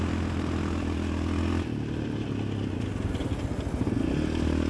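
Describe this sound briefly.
Yamaha Raptor 700 ATV's single-cylinder four-stroke engine running under way.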